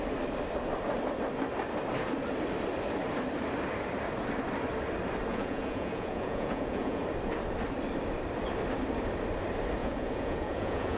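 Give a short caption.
Steel wheels of a long train of empty tank cars rolling past close by on the rails, a steady loud rolling noise.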